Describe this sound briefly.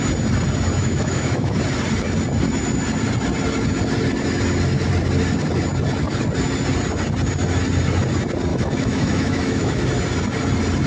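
Motor yacht under way at speed: steady engine drone beneath a loud rush of spray and water along the hull, with wind.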